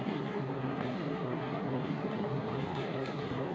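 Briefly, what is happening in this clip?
Induction cooktop running at high power with a steady electrical hum and fan noise, while fried rice cooks in the wok on it with a faint sizzle and an occasional small crackle.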